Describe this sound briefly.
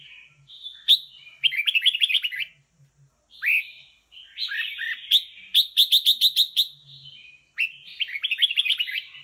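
Red-whiskered bulbul singing.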